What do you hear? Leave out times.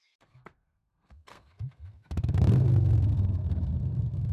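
An engine starts suddenly after a few clicks and runs loudly, its pitch rising as it revs up and holding steady.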